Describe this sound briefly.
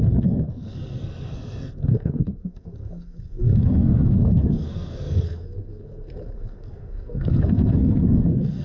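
Scuba diver breathing through a regulator underwater.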